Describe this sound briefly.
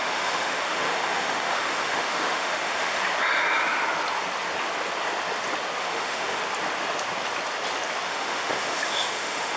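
Tsunami floodwater flowing through a street around a half-submerged car, a faint steady rushing hiss.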